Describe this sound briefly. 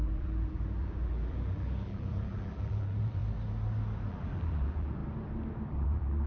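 Street traffic.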